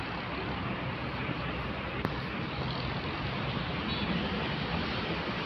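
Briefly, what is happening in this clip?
Steady road traffic noise from cars passing on a busy multi-lane road.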